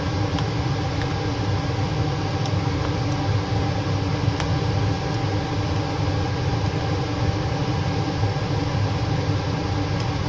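Steady whirring hum of a running fan fills the kitchen, with a few faint, sharp clicks of a spoon touching the pot as the rice is mixed.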